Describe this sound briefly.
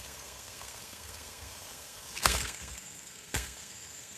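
Sharp chopping strikes of a blade into wood, about nine at uneven intervals.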